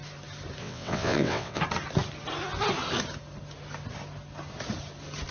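Two cats tussling in a cardboard box: scuffling and cardboard rustling and scraping, with a couple of sharp knocks, mostly in the first half.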